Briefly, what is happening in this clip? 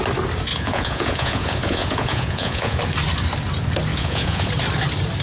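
Metal cooking utensils clacking irregularly at a street food stall, over a steady low hum.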